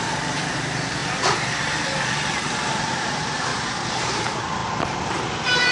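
Steady street traffic noise, with one sharp click late on and a vehicle horn starting to sound just before the end.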